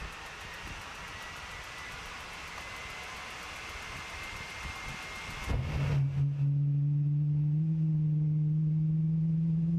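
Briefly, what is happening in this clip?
Fairchild J44 turbojet on a start attempt: a rising whine as it spools up.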